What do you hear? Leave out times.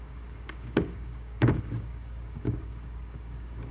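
Handling noise: a knit sneaker bumped against and set down on its cardboard shoe box, giving about six soft knocks at uneven intervals.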